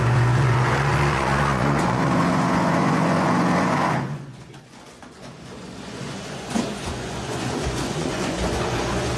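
Automatic wall-plastering machine running, its carriage drive motor humming steadily as it travels along the mast. The hum stops abruptly about four seconds in. It starts again a few seconds later with a click as the carriage moves back the other way.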